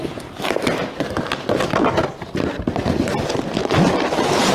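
Cardboard shipping box being pulled open by hand: irregular sharp cracks and snaps as the taped flaps tear apart, with a longer tearing rustle near the end.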